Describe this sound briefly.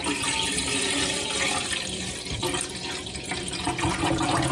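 Cloudy apple juice being poured from a bottle into a slow cooker's pot.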